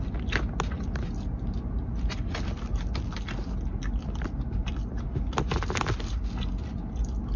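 Close-up chewing of broccoli beef and rice: irregular soft crunches and wet mouth clicks, over a steady low rumble.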